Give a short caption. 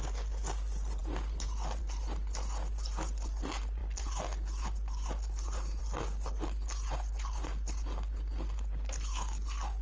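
Close-miked chewing of crunchy buckwheat chunks: a dense, irregular run of small crisp crunches.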